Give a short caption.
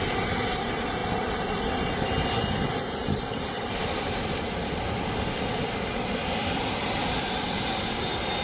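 Eurocopter AS350 B2 Esquilo helicopter's turboshaft engine and rotor running on the ground before takeoff, a steady turbine noise with a high whine that climbs slowly in pitch throughout.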